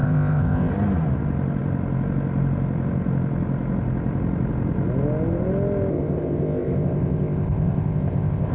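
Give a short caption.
Suzuki GSX-R600 sports motorcycle's inline-four engine running at low riding speed.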